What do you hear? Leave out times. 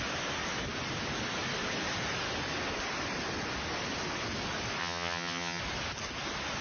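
Tropical-cyclone wind and driving rain, a loud, continuous rush of noise with heavy wind buffeting on the microphone.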